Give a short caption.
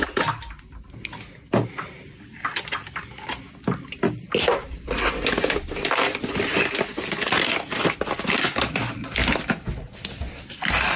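Hand coffee grinder and its glass jar being handled and set down, with a series of clicks, knocks and clatter.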